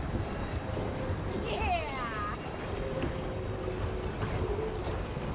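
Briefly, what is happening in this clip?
Steady rush of water in a log flume ride's channel, heard from the boat as it floats along.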